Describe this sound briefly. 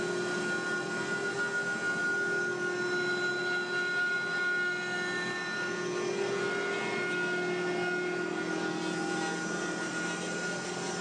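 Multi-head CNC router carving wood: the spindles run with a steady whine while the tapered carving bits rasp through the wood continuously.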